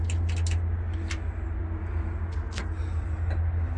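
A large engine running steadily, a low even drone, with a few sharp clicks and taps over it.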